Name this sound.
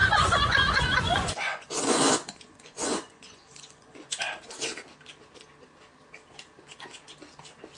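burp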